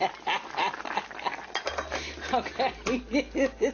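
Glass lid of a small rice cooker clinking and knocking as it is handled and set back on the pot, with a woman laughing in a string of short ha-ha sounds in the second half.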